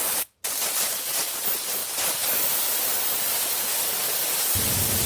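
Steady hiss of background noise, broken by two brief dropouts to silence near the start; a low hum joins it about four and a half seconds in.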